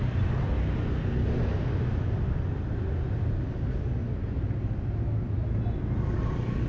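Busy street ambience: a steady wash of road traffic with engine rumble from passing vehicles.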